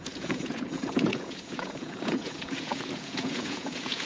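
Dry fallen leaves crunching and rustling underfoot in irregular bursts about once a second, as someone moves over a leaf-covered trail; the loudest crunch comes about a second in.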